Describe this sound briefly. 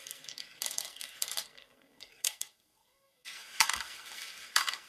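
Marbles rolling down a wooden-and-plastic marble run: a steady rolling rattle with many sharp clicks along the way.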